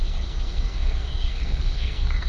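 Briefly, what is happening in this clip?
Reedbed ambience at dusk.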